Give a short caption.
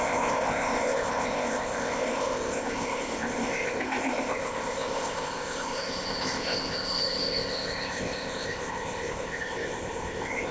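Freight train of covered hopper wagons rolling past close by: a steady loud clatter and rumble of wheels on rail, with a squealing ring of several tones that slides slowly lower.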